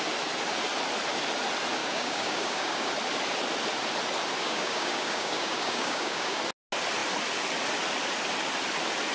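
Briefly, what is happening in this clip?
Steady rush of water from the Palia Kavala waterfall and a small forest stream splashing over rocks.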